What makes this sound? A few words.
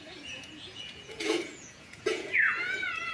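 rooster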